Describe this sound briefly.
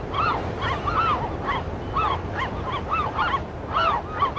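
A flock of geese honking.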